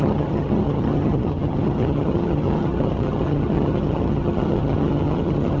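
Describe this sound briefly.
A vehicle engine running steadily at road speed, with wind and road rumble on the microphone.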